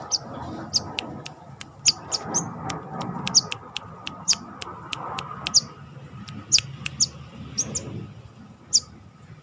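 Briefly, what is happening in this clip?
Brown-throated sunbird giving short, sharp, high chirps in quick irregular runs, over a low background rumble.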